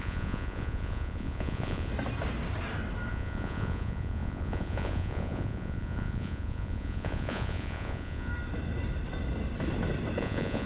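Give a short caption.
Double-stack intermodal freight train's container well cars rolling past: a steady rumble of steel wheels on rail, with scattered clacks as the wheels cross rail joints.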